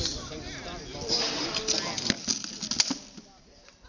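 Several sharp cracks of combat weapons striking shields and armour during a sparring bout, the loudest about three seconds in.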